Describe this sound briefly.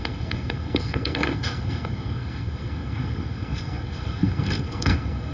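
Hands handling wires, a screwdriver and scissors on a cutting mat: scattered light clicks and taps, with a few sharper clicks.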